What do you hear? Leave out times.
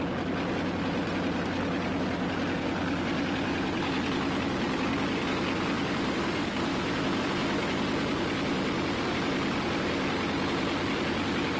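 Ilyushin Il-14T's Shvetsov ASh-82T fourteen-cylinder radial piston engine running steadily on the ground, its exhaust and propeller heard from close by.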